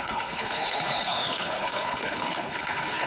Cheering in a baseball setting
clapping, cheering, crowd, baseball, sports, applause, ballpark